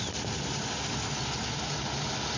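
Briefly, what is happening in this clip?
GAM paddy combine harvester running while it cuts a rice crop, its engine and machinery a steady drone that slowly grows louder as the machine comes closer.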